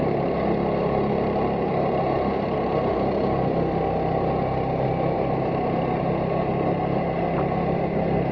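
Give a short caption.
Small motorboat's engine running steadily while the boat is under way.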